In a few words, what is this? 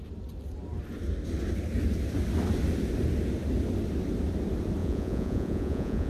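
ocean waves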